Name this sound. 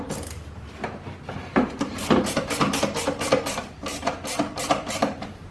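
screwdriver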